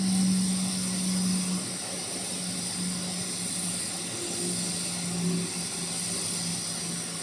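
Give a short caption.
Bagnall saddle-tank steam locomotive No. 2 hissing steam steadily as it drifts slowly along the line.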